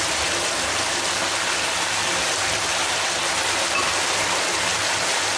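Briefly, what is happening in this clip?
Chicken and tomato masala sizzling and bubbling steadily in a frying pan on a gas stove at medium-high heat, as the juices that the chicken and tomatoes have released cook down.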